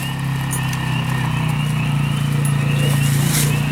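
A steady low mechanical drone that grows slightly louder toward the end, with faint short high chirps repeating a few times a second over it.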